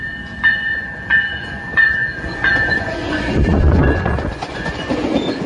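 A bell rings in even strokes, about three every two seconds, and stops about three seconds in. A train's deep rumble then swells, loudest around four seconds in, and gives way to a rushing noise.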